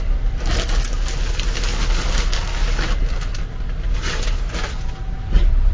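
Thin plastic packaging crinkling and rustling as a pillow is pulled out of its bag and set down on a bed, over a low steady hum.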